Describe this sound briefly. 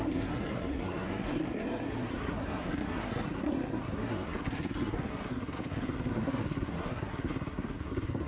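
Off-road dirt bike engine heard close up from the rider's helmet camera, running hard and rising and falling in pitch as the throttle is worked continuously over rough dirt and through tight woods, with occasional knocks.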